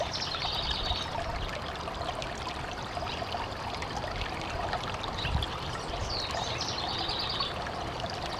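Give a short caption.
Shallow rocky mountain stream running steadily over and between boulders, a continuous trickling rush of water.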